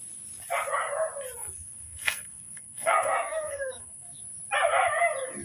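An animal calling four times, about a second and a half apart, each call under a second long.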